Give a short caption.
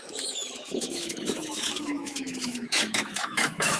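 Steel plastering trowel working wet cement mortar: a run of light clicks and scrapes.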